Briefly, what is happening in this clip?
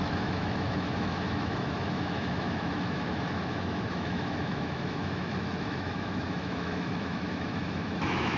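Yanmar AW70 rice combine harvester running steadily and loud, its diesel engine and machinery under load as it cuts and threshes lodged, fallen rice.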